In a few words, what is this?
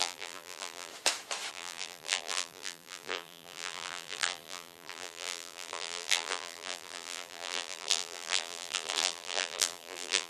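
paper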